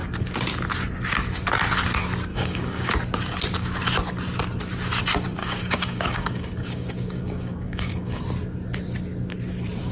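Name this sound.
booster pack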